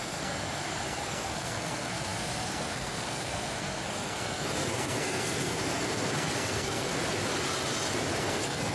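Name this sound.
ambient noise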